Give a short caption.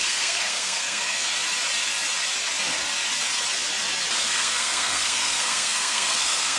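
Oxy-fuel cutting torch cutting through steel plate: a softer hiss of the preheat flame.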